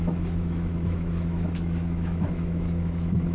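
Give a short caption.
Rolling pin rolling out dough on a round chakla board, with scattered light knocks and clicks of the pin and glass bangles, over a steady low hum.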